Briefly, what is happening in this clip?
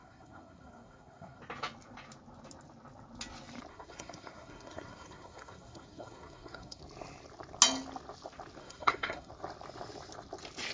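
Water or other liquid being poured and handled while cooking, with a few sharp clinks of utensils.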